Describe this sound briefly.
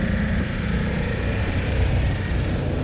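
Riding a two-wheeler through city traffic: the bike's engine runs under a continuous rush of wind and road noise, mixed with the engines of the surrounding motorcycles, scooters and rickshaws.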